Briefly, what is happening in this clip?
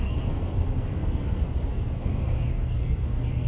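Several songbirds chirping and singing.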